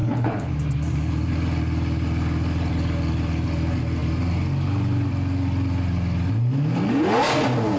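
Lamborghini Aventador's 6.5-litre V12 idling with a loud, steady note. It settles from a rev at the very start, then is revved once about six and a half seconds in, its pitch climbing and falling back to idle.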